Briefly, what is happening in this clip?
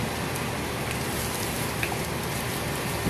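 A steady low hum of background noise, with faint voices now and then.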